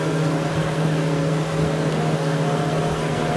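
Boat engine running at a steady speed, a constant even-pitched drone.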